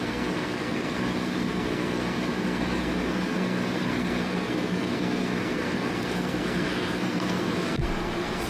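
A steady, low machine hum, like a motor running without change, with one short knock near the end.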